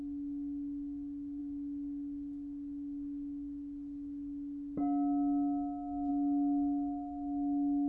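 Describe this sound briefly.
Quartz crystal singing bowl ringing with one long, steady, low tone.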